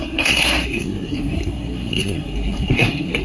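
A person biting into and chewing a bagel sandwich with cream cheese, lox, cucumber and tomato. The sound is faint, with a few soft crunches in the first second and another about three seconds in.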